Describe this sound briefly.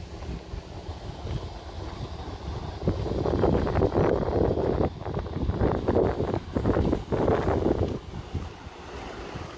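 Outdoor street ambience while walking: footsteps on a sidewalk and wind on the microphone.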